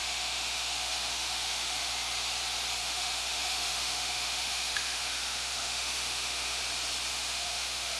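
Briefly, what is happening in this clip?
Piper PA-22/20-135 Pacer's 135 hp Lycoming O-290 four-cylinder engine and propeller running steadily on final approach, heard inside the cabin with a constant hiss of air noise.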